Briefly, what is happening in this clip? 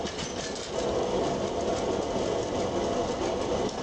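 Belt-driven flywheel heading press running, its ram striking steel rod blanks in the die in a rapid, steady metal clatter as bolt heads are formed, with loose rods clinking against the iron.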